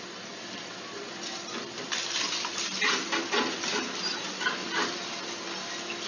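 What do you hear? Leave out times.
Doosan tracked excavator's diesel engine running steadily as its bucket breaks brick and concrete.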